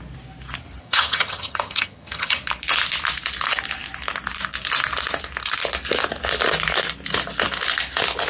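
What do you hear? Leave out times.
Thin clear plastic wrappers on packs of soft modelling clay crinkling and tearing as fingers peel them open and push the clay out.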